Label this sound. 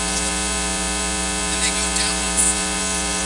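mains hum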